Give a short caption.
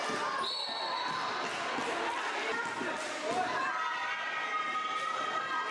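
A basketball bouncing on a hardwood gym floor in a reverberant hall. Many overlapping crowd and player voices talk and shout throughout, with sharp knocks and impacts scattered through.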